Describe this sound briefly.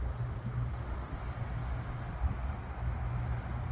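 Business jet climbing away after takeoff, its engines a steady low rumble heard at a distance, with a thin steady high tone over it.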